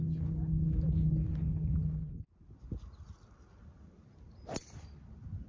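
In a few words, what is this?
golf shot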